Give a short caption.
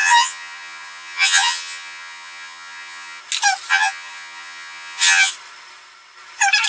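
A metal teaspoon squeaking against the mouth of a plastic bottle as bleach crystals are scooped out: about six short squeaks, each falling in pitch, with pauses between them.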